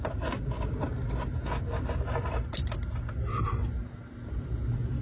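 Small irregular clicks, taps and scraping of a tool and a small metal retaining clip against plastic and metal parts as the dropped clip is fished out of a tight gap in the engine bay. There is a sharper click near the three-second mark and a knock just after, then quieter rustling.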